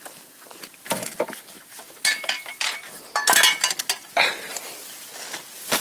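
A wheelbarrow is set down and long-handled garden tools are unloaded from it. The metal parts clank and knock sharply several times, loudest a little past the middle, over the crunch of footsteps on wood-chip mulch.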